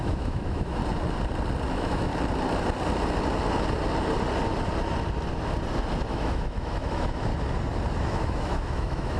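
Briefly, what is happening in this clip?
Go-kart engine heard onboard at racing speed, its pitch rising on the throttle and falling off for the corners several times over, with wind rushing across the microphone.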